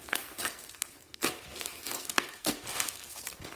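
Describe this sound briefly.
Pink slime with small beads mixed in being squeezed, stretched and kneaded by hand, making dense crackling and crinkling with sharper pops and squelches.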